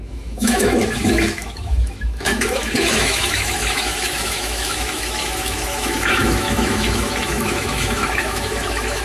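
A 1993 Crane Radcliffe toilet flushing. Bursts of noise about half a second in and a loud gush about two and a half seconds in start the flush, then water swirls steadily down the bowl.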